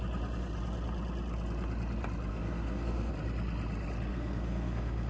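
A fishing boat's outboard motor running steadily under way: a low, even hum with a steady rush of noise over it.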